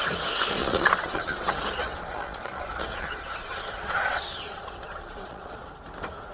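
Suzuki Samurai driving slowly over a rough, overgrown off-road track, heard from inside: a hiss of branches brushing along the body and scattered knocks and rattles over the bumps, louder in the first couple of seconds and then fading, over a low steady hum.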